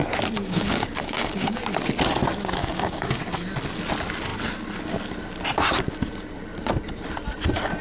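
Plastic shrink wrap crinkling and tearing as a sealed cardboard trading-card box is unwrapped and turned in the hands, a dense run of crackles with a louder rustle about five and a half seconds in.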